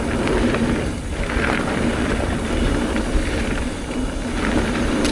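Electric mountain bike ridden along a dirt trail: a steady rumble of tyres and wind buffeting the action camera's microphone, with a few short clicks and rattles from the bike.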